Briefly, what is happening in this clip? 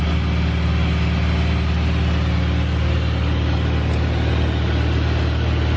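Cabin drone of a 1961 Cessna 210A's six-cylinder Continental piston engine and propeller in cruise, loud and steady at one unchanging pitch, heard from inside the cabin.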